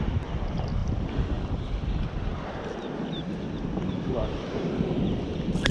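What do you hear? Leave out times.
Wind buffeting the microphone, a dense low rumble that rises and falls with the gusts.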